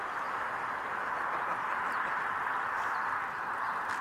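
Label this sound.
ambient noise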